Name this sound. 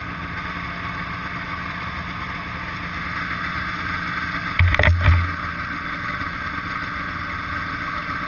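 snowmobile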